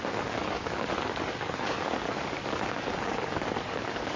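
Rain pattering steadily, a dense even hiss of small drops.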